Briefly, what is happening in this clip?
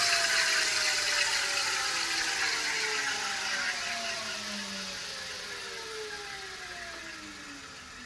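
TM4 electric drive unit spinning on a test bench, its motor and gearbox giving a steady whine that creeps slowly up in pitch.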